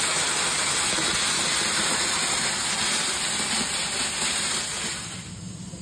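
Live-steam 5-inch gauge Austerity 2-10-0 locomotive blowing off steam from its safety valves: a loud, steady hiss that dies away about five seconds in.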